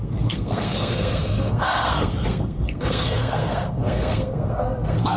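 A person breathing hard in and out through the mouth and sniffing, a series of faint short breaths, from the burn of very spicy noodles.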